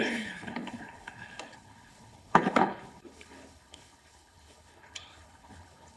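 A single sharp knock on a hard surface about two and a half seconds in, then faint scattered clicks of chopsticks and tableware.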